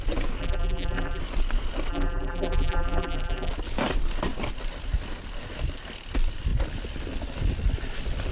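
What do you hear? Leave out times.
Mountain bike riding fast down a rocky, leaf-strewn trail, heard from a camera mounted on the handlebars: a continuous rattle and rumble of tyres, frame and drivetrain over rough ground, with sharp knocks from rocks and roots now and then.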